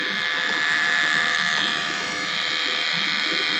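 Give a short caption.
Electric microneedling pen (dermapen) running.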